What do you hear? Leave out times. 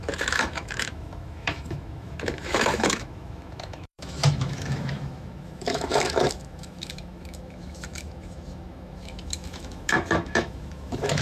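Keychain pieces with metal split rings clinking and jangling as they are handled and set down on a table, mixed with plastic organizer drawers being pulled open and clacking. A string of short clicks and clatters, with a few abrupt cuts.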